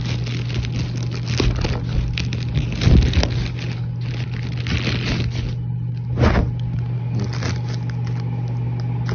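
Plastic mailer packaging crinkling and rustling as it is pulled open and handled, with a couple of bumps about three seconds and six seconds in, over a steady low hum.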